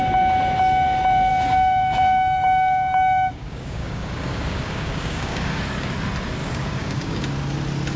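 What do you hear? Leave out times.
Level-crossing warning signal sounding one steady tone over the rumble and wheel clatter of a passing container freight train.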